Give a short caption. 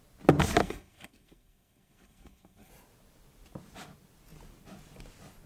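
Cardboard box scraping and bumping as a cat scrambles into it.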